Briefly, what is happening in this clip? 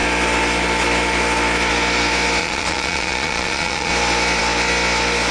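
Steady hum of a running electric motor, holding several fixed pitches without change.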